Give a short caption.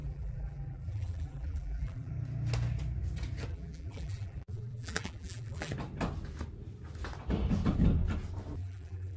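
Hotel room sounds of someone moving about: a steady low hum under scattered light taps and soft rustles.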